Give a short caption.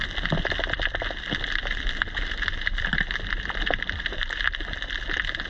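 Underwater ambience picked up by a camera submerged in its waterproof housing: a steady hiss with a dense crackle of tiny clicks.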